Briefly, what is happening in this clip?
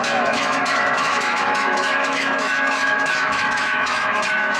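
Large cowbells on a herd of cows clanging continuously as the cows walk past, many bells ringing at once in an irregular jangle.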